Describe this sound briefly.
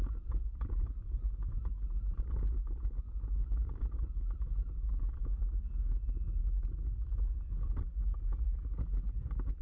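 Off-road vehicle driving slowly over a rocky dirt track: a steady low rumble with frequent knocks and rattles as it jolts over rocks.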